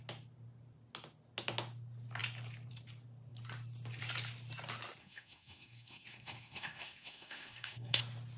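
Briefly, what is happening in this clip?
Silicone and plastic fidget toys being picked up and set down on a foam board: scattered sharp taps and clicks at an uneven pace.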